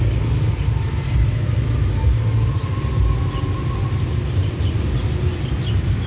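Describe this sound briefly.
Steady low rumble of road traffic, motorcycles and cars waiting at a railway level crossing.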